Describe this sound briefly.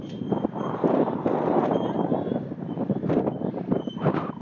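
Wind buffeting the microphone in uneven gusts, a loud rushing noise.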